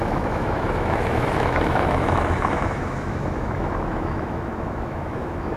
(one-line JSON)
{"title": "Berlin: Vermessungspunkt Friedel- / Pflügerstraße - Klangvermessung Kreuzkölln ::: 19.12.2011 ::: 18:54", "date": "2011-12-19 18:54:00", "latitude": "52.49", "longitude": "13.43", "altitude": "40", "timezone": "Europe/Berlin"}